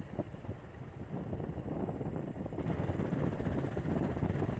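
Motorcycle engine running while riding along a road, with wind buffeting the microphone as a fluttering low rumble.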